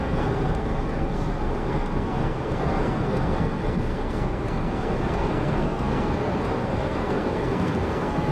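Steady road and engine noise heard inside a truck's cab while driving, an even rushing hiss with no distinct events.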